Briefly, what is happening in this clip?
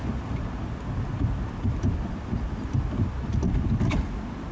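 Gear knob being twisted and pulled on a Mercedes Vito's manual gear lever: a run of irregular knocks and clicks over a low rubbing rumble.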